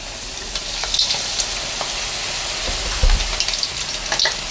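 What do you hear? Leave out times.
Batter-coated acacia flowers deep-frying in hot oil: a steady sizzle with scattered crackles and a few sharper pops.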